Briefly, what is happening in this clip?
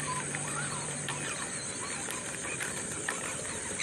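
Wetland wildlife ambience of birds and frogs calling over a steady high hum.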